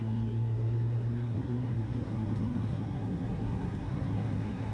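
Truck's diesel engine running at a steady cruise, heard from inside the cab: a constant low drone with road noise underneath.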